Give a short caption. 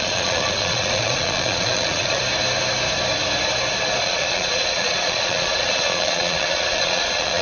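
Water rushing through the opened drain valve of a fire sprinkler riser, a steady hiss with a faint hum underneath, flowing water that is meant to trip the waterflow switch.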